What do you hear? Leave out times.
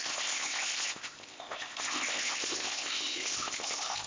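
Pieces of snakehead (murrel) fish being washed by hand in a basin of water: repeated splashing and sloshing.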